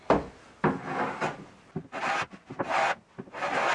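No. 4 hand plane taking a quick series of short strokes along the edge of a plywood panel, shaving off the saw marks; a few strokes start with a sharp knock.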